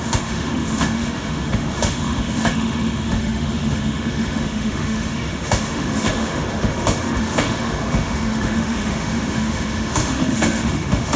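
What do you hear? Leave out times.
Avanti West Coast passenger train running past the platform: a steady low hum and rumble of the train, with repeated sharp clacks of the wheels over rail joints.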